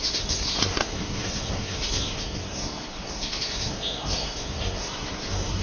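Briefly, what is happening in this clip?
A silkie chicken flapping its wings and a dog scuffling through dry leaf litter as they play: a run of short, crackly rustling bursts, irregularly spaced.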